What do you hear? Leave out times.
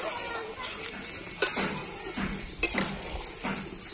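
Mango fritters deep-frying in hot oil in a kadai, sizzling steadily, while a metal spatula stirs and turns them and knocks now and then against the pan.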